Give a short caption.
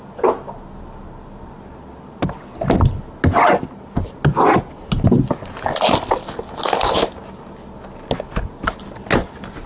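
A trading-card box and its packs being opened by hand: irregular bursts of crinkling, tearing and tapping of cardboard and wrapper.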